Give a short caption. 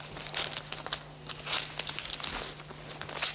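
A sealed paper envelope being opened and the sheet inside unfolded, heard as irregular paper rustling and crinkling throughout, over a faint steady hum.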